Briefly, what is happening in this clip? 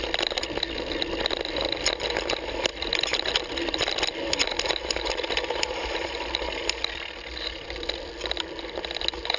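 Mountain bike ridden fast down a dry dirt trail: wind buffeting the camera microphone and the bike rattling and clattering over bumps, with the tyres running on loose dirt.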